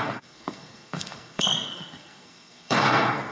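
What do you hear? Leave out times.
Basketball bouncing on a hardwood gym floor: a string of separate thuds, several of them loud, each ringing out in the large hall.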